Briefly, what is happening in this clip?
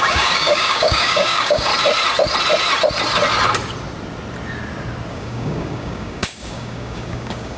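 Mazda 2.3L turbocharged four-cylinder (L3-VDT) engine turned over by its starter for a compression test.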